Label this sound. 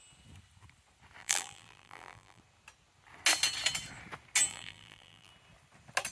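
sword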